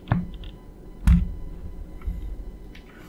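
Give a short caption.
Mechanical keyboard with lubed and filmed Feker Holy Panda tactile switches, PBT keycaps, an aluminium plate and a plastic case being typed on. A few single keystrokes come first.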